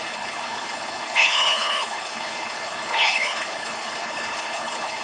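Domestic cat meowing twice, a longer call about one and a half seconds in and a shorter one that dips and rises about three seconds in, with a third beginning at the very end, over a steady hum.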